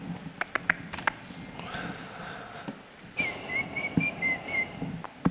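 A few computer mouse clicks, then a person whistling softly: a short run of wavering high notes lasting about a second and a half.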